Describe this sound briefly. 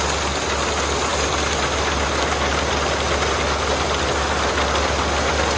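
Kubota Dynamax REVO combine harvester's diesel engine and cutting machinery running steadily while it harvests rice, a constant low drone.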